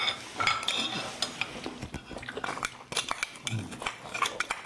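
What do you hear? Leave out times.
Metal spoons scraping and clinking against grilled oyster shells and plates as people eat, in short, irregular clicks and scrapes.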